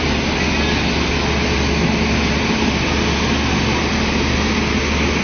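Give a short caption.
Locomotive standing with its machinery running: a steady, loud drone with a low hum and a steady mid-pitched tone.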